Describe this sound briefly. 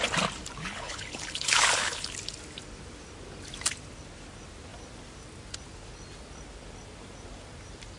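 Hands scooping wet mud and water at a river's edge: irregular splashing and sloshing with wet squelches.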